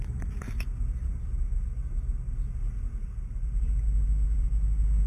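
Car driving at road speed, heard from inside the cabin: a steady low rumble of road and engine noise, with a few clicks in the first second, growing a little louder from about four seconds in.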